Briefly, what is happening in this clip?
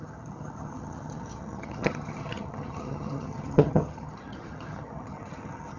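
Pork skewers sizzling on a small tabletop charcoal grill.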